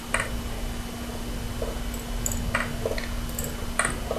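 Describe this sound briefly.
Computer mouse clicks and keyboard keystrokes at a desk: scattered single clicks.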